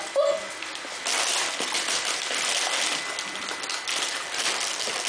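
A Cardigan Welsh Corgi puppy gives two short whimpers at the start. After that come irregular scuffling, clicking and scratching of puppies' paws and claws on the floor as they tussle.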